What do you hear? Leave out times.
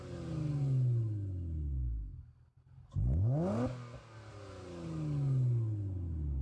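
2006 Acura TL's V6 through a Magnaflow aftermarket exhaust, free-revved in a series of about six throttle blips, each rising sharply and falling slowly back to idle.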